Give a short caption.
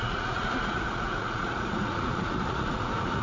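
Motorcycle riding along a street: steady engine and road noise.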